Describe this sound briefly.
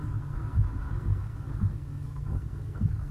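Electric bow-mount trolling motor on a bass boat humming low, cutting in and out several times.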